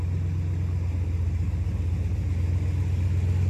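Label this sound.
truck engine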